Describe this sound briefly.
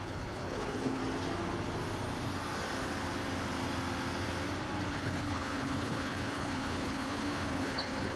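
Doosan crawler excavator's diesel engine running steadily under hydraulic load as it digs and loads soil.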